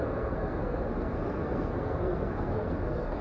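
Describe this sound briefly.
Steady rush of a fast, rocky river flowing over stones.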